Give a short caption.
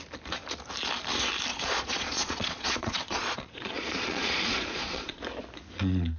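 Close-up chewing of a mouthful of smoked duck.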